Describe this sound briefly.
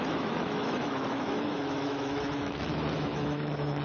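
Quadcopter's electric motors and propellers whining close to the onboard camera, their pitch wavering up and down as motor speed changes, over a steady hiss of rushing air.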